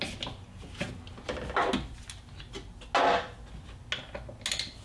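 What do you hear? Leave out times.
Socket ratchet clicking as it turns the nut of a harmonic-balancer installer tool, pressing an ATI Super Damper onto the crankshaft nose. A few separate knocks come first.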